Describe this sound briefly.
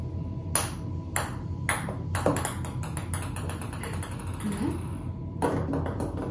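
A small hard ball bouncing on a hard surface, its strikes coming closer and closer together until they run into a rapid patter and die away.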